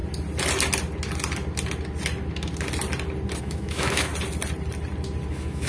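Plastic wrapping on a packaged piece of lifeboat gear crinkling and rustling in short, irregular bursts as it is handled, over a steady low hum.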